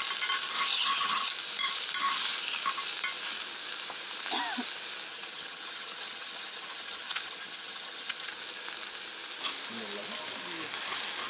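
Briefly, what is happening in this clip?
Marbled beef sizzling in a hot Lodge 8-inch cast iron skillet.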